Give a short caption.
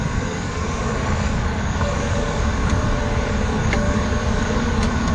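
A 2018 Mitsubishi Outlander being driven, heard from under the car by the rear wheel as a steady rumble of road and tyre noise.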